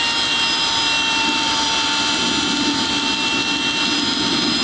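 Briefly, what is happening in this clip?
Small RC turbine jet engine being started on biodiesel.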